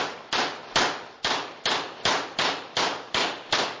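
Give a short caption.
Pistol fired in rapid succession on an indoor range.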